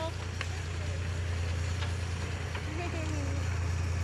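The engine of the vehicle towing a hayride wagon, running steadily with a low drone. A voice speaks briefly at the start and again about three seconds in.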